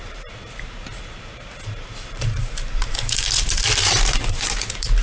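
A hockey card pack's wrapper torn open by hand: a crinkly tearing starting about three seconds in and lasting about a second and a half, after light rustling as cards are handled.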